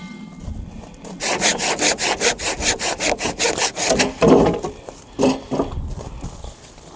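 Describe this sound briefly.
DeWalt cordless circular saw spinning up and crosscutting a wooden timber beam.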